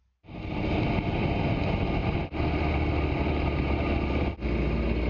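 Motorcycle engine running at low, steady revs, heard through the bike-mounted camera's microphone with a constant rushing noise. The sound starts under half a second in and dips briefly twice.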